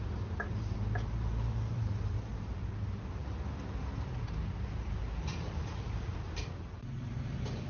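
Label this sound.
street ambience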